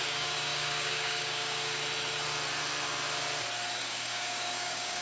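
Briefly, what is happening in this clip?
Vacuum cleaner running with a Flowbee clipper head on its hose: a steady motor whine over hiss.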